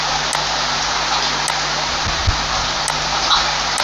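Four faint, sharp computer mouse clicks, spaced about a second apart, over a low steady hum.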